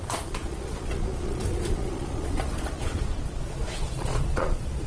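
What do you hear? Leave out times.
Small product packaging being handled and opened.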